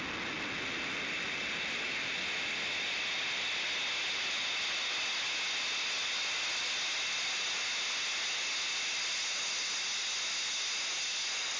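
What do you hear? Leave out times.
Rocket in powered ascent heard from its onboard camera: a loud, steady rush of motor noise and airflow, with several high, steady whining tones over a hiss.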